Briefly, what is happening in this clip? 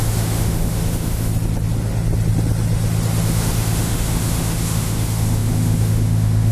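Steady low drone of a small fishing boat's engine passing close offshore, over wind and waves washing on the rocks.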